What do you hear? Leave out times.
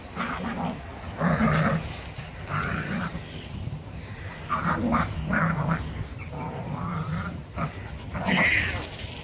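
Two small dogs play-fighting, making repeated short growls throughout.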